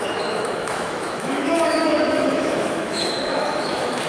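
Table tennis balls striking tables and bats across a hall where several matches are being played: a few short, sharp pings, over a background of voices.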